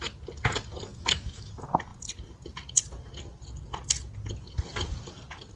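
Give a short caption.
A person chewing and biting into a crispy fried chicken sandwich, with many small crunches and mouth clicks throughout.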